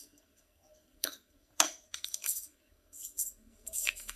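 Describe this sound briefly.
Thin clear plastic screen film peeled off an iPhone X and handled: a few sharp crackles and ticks.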